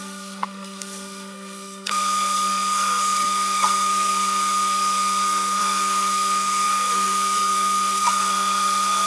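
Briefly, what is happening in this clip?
A hot air rework station blows steadily while it heats flux and solder to lift a small chip off a laptop logic board.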